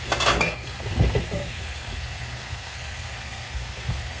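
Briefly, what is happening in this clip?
Tomato and onion frying in oil in a pan, sizzling steadily and growing slightly louder.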